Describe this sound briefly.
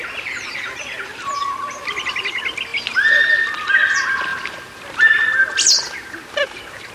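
Birdsong from several birds.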